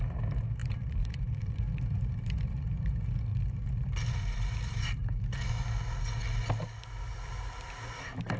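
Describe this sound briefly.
Wind buffeting the microphone of a camera on a moving road bike, a steady low rush that fades as the bike slows.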